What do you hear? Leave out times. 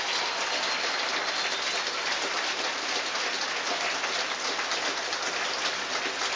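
Audience applauding: a steady, dense clapping.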